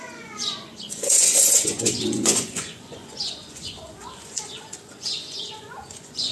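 Steel tape measure retracting: a fast whirring rattle for about a second and a half, ending in a sharp clack as the tape snaps home.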